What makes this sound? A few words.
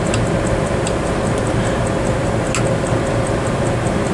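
watch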